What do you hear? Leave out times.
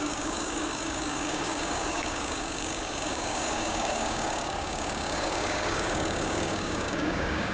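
BMC mountain bike riding along a paved street.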